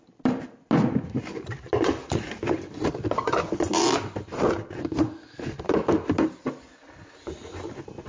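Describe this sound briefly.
Handling noise: irregular knocks, clicks and scrapes with rustling in between, as the camera is moved about and things are set down in a kitchen.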